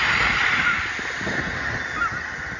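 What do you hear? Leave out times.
Surf breaking and washing up a sandy beach, a continuous rushing that swells and fades, with wind on the microphone. The level jumps abruptly a few times.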